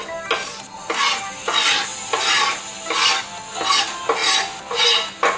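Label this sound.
knife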